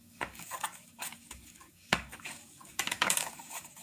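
A kitchen knife knocking against a plastic cutting board as it cuts through a pressed bed of sushi rice. There are scattered sharp knocks, the loudest about two seconds in and a quick cluster about three seconds in.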